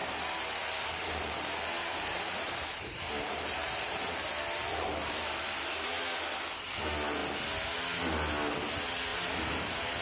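A '226' hammer drill hammering a bit into a brick wall with a loud, continuous rattle. Its motor pitch wavers under load, and it eases off briefly about 3 and 6.5 seconds in before biting again.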